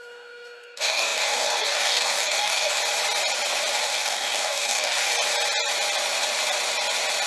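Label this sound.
hand saw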